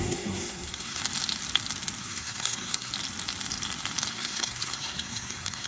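Potato-starch-coated pieces of kibire (yellowfin seabream) shallow-frying in a generous amount of oil in a small frying pan, sizzling steadily with scattered small pops and crackles. The sizzle cuts off abruptly at the very end.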